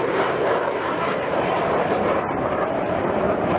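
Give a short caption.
F-35 fighter jet flying past.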